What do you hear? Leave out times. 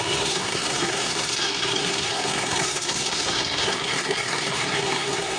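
Scroll saw running steadily, its reciprocating blade cutting through thin plywood.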